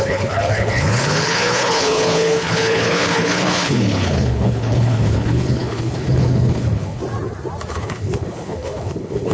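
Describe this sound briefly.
Truck engine revving.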